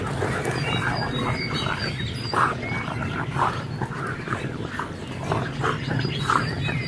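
Two dogs playing rough together, making a string of short vocal noises, two of them louder, about two and a half seconds in and again later. Birds chirp in the background.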